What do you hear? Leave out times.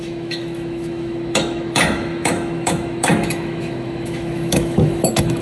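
Hammer blows on the steering knuckle of a 2017 Ram 1500's front suspension during lower ball joint removal.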